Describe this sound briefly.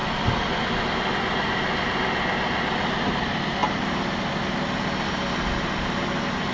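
2004 Cadillac DeVille's 4.6-litre Northstar V8 idling steadily, heard from over the open engine bay.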